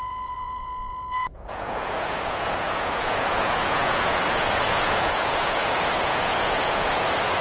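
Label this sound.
test tone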